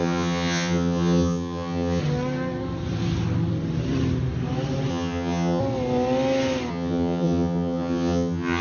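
Several sport bike engines passing close by one after another, revving up and down so their pitch rises and falls.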